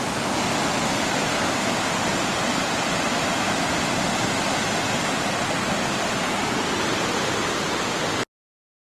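Steady rushing of a large waterfall in heavy flow. It cuts in just after the start and cuts off abruptly about a second before the end.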